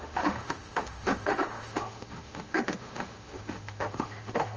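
Foil-backed sound-deadening mat crinkling and crackling in short, irregular snaps as strips of it are folded back and pressed onto a car door's inner panel by hand.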